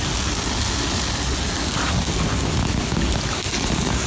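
Wood campfire crackling: scattered small pops over a steady hiss.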